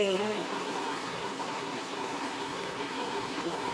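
A brief spoken "O A" at the start, then steady background hiss with a faint, even whine, like a fan running in the room.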